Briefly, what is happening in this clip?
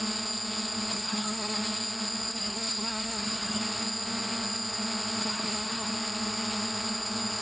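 Electric motors and propellers of a DJI hexacopter in steady flight, picked up by a camera mounted on the craft: a loud, even drone with a high whine over it.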